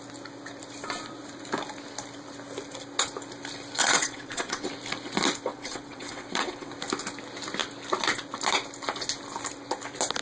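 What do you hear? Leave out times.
Dog chewing raw chicken leg quarter and rabbit, with irregular crunches and sharp clicks as it bites, and the plastic sheet under the food crinkling.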